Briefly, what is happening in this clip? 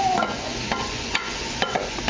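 Onions, green peppers and chopped celery sizzling in a large metal pot while a wooden spatula scrapes the greens off a plate and stirs them.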